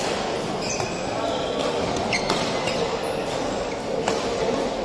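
Badminton rally: sharp racket strikes on the shuttlecock and short squeaks of shoes on the court mat, over a steady murmur of voices in a large echoing sports hall.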